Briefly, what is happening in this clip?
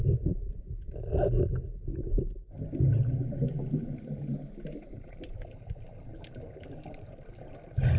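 Scuba diver breathing through a regulator underwater.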